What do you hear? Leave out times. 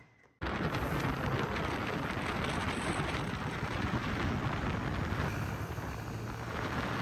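Sports car accelerating hard on the road.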